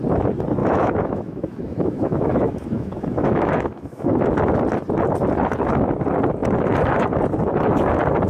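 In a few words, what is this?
wind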